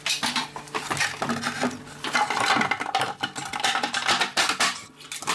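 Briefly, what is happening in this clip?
Irregular clattering knocks and scrapes of a hollow wooden faux box beam being handled on a metal scaffold and pushed up into place against the ceiling framing.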